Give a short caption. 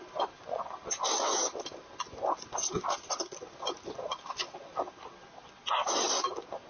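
A man slurping noodles in big mouthfuls: four loud slurps, with quieter chewing and wet mouth smacks between them.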